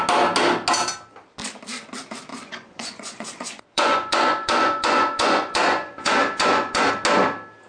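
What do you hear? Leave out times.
Hammer striking a short steel punch to drive stuck roll pins out of a pallet truck's wheel supports.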